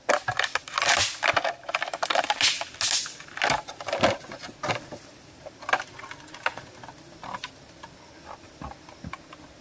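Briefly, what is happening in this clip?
A blade chopping, heard as irregular sharp knocks: some single, some in quick runs of two or three, with quiet gaps between them. A faint steady high whine runs underneath.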